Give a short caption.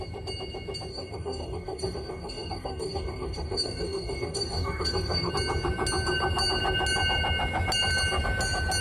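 Steam whistle of a small live-steam locomotive: one long blast.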